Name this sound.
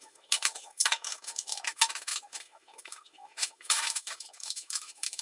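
saw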